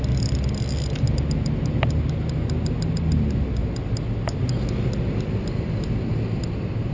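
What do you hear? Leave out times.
Spinning reel ticking in fast, even runs while a hooked carp is played on light line, with a few single sharp clicks, over a steady low rumble.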